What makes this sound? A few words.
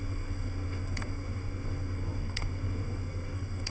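computer keyboard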